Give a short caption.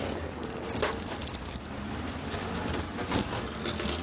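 Banger-race car's engine running at low revs, heard from inside the stripped cabin, its pitch rising and falling gently.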